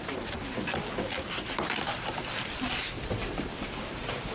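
Several sharp knocks and taps, about five of them bunched between one and two seconds in, over a steady background hiss.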